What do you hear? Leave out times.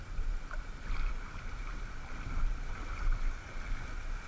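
Bay water sloshing and lapping close to the microphone over a low rumble.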